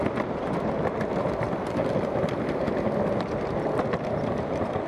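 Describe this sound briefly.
Large-scale garden-railway train running on its track.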